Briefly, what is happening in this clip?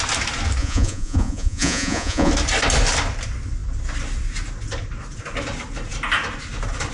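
Handling noises from reassembling a GE Spacemaker stacked dryer: irregular knocks and clicks as parts and wiring quick connects are worked into place, with rustling in between.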